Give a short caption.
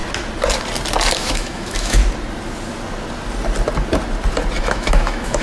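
A cardboard trading-card box being opened and its foil-wrapped packs lifted out and stacked on a table.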